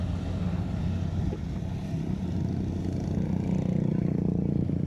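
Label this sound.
combine harvester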